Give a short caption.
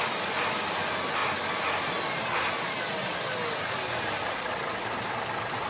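Hino 500 truck's turbocharged diesel engine running steadily, its turbocharger howling with a thin high whine over the engine's noise.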